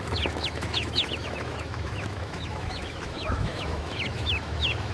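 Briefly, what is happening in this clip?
Newly hatched ducklings peeping continuously, many short high chirps overlapping.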